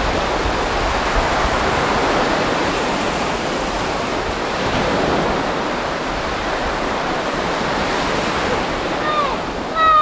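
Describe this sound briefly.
Surf breaking on a sandy beach.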